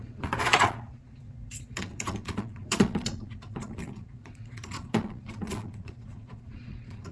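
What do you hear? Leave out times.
Small irregular metallic clicks and taps as fingers turn and seat hex nuts on threaded steel rods of an aluminium bracket frame.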